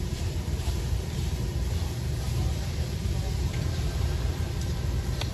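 Steady sizzling of steak and chicken on a hot hibachi flat-top griddle over a constant low rumble, with a few light clicks of the chef's knife and spatula on the steel.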